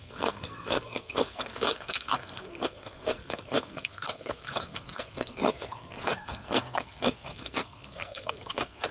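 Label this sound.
chewing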